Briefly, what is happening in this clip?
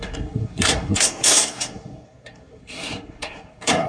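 Metallic clinks and rattles of bolts and hand tools as a box truck's bumper is bolted back onto its frame bracket: about a dozen short, sharp clatters.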